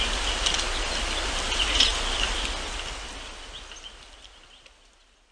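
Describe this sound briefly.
Birds chirping and calling over a steady outdoor hiss.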